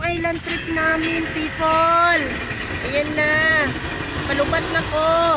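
A woman speaking over the low, steady running of a motorboat's engine.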